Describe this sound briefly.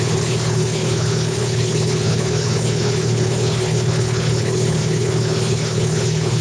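Wakesurf boat's inboard engine running at a steady speed, a constant unchanging drone, over the rush of the churning wake.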